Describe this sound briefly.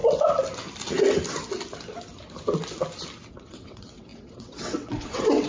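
Muffled laughter and vocal noises from two people eating granola bars at speed, mouths full, over the crinkle of the bars' plastic wrappers being torn open.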